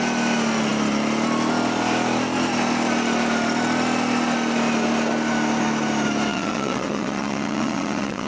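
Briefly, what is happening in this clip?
Kawasaki Brute Force 750 ATV's V-twin engine running steadily while riding, its pitch rising and dipping gently with the throttle.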